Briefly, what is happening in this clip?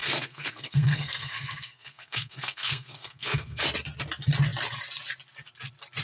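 Foil trading-card pack wrappers crinkling and being torn open by hand, in repeated spells with short pauses, with low knocks of handling on the table.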